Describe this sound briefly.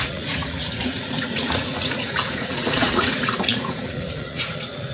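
Gas burner on a cooking-gas cylinder, just lit.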